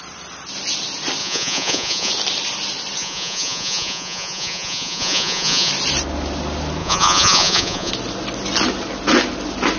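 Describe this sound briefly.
Crisp breaded fried eggplant slices crunching.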